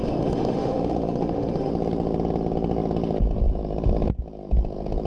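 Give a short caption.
Small two-stroke chainsaw running steadily.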